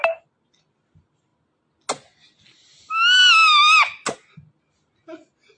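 Indian ringneck parakeet giving one long, high, wavering call about three seconds in. A few sharp clicks come around it, one about two seconds in and one just after the call.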